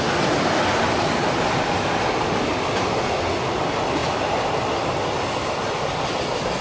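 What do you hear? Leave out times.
Freight train of container wagons, hauled by an EH500 electric locomotive, rolling past with a dense steady rumble of wheels on rail and a few faint clacks. It slowly fades as the train draws away.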